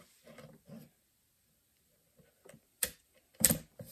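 Clicks and knocks of plastic Lego pieces being handled and pressed into place on a table: a few small clicks, then two louder knocks about three seconds in and half a second later. A brief low vocal sound from the builder comes right at the start.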